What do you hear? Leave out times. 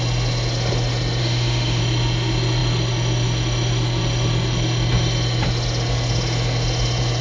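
Small AC motor driven by a Schneider ATV12 variable frequency drive, running with a steady hum and a high whine.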